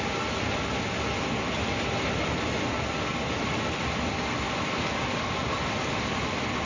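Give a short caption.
Steady cabin noise of an intercity bus driving at speed on a wet road: a constant engine drone with an even hum, under the hiss of tyres on wet tarmac.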